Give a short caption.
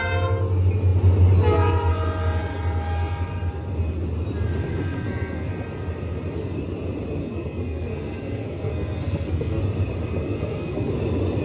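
Norfolk Southern diesel freight locomotives sounding their air horn as they pass.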